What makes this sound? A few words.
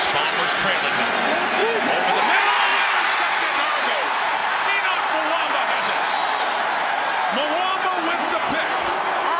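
crowd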